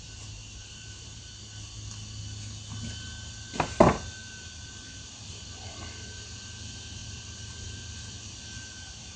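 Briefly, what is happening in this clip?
Wooden beehive parts being handled.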